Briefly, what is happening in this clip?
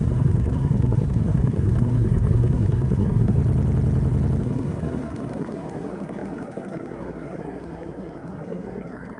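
A machine running steadily with an even, low drone, like an engine or motor.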